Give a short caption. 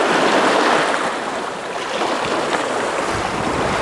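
Small sea waves washing onto the shore.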